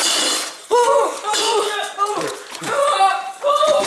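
A short burst of noise at the start, then a child's high-pitched voice calling out in short cries without clear words.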